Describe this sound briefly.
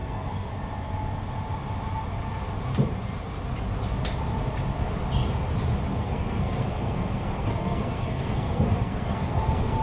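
Kawasaki-CRRC Sifang C151A metro train heard from inside the car as it accelerates: the echoey traction-motor whine rises steadily in pitch over the rumble of wheels on rail.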